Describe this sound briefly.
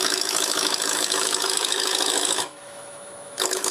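A turning gouge cutting a spinning glued-up walnut blank on a Laguna Revo 1836 wood lathe, rounding it and working it toward shape. There are two long cuts.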